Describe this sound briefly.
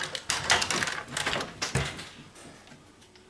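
Sheet-metal receiver chassis clattering and knocking on the bench as it is handled and turned over.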